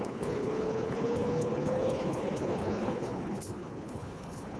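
Heat gun running: a steady rush of blown air with a motor whine that rises slowly in pitch, easing off about three and a half seconds in. It is heating the adhesive on the old windshield's retaining clips to loosen it.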